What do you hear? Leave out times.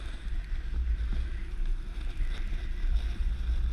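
A snowboard sliding and scraping over snow, a steady hiss with irregular harsher scrapes, over a low wind rumble on the camera's microphone.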